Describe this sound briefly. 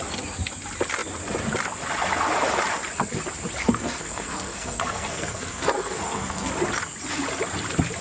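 Water splashing, sloshing and trickling as African elephants drink and wade in a shallow lake, sucking up water with their trunks and letting it pour out. There are scattered short splashes throughout, over a steady high-pitched buzz.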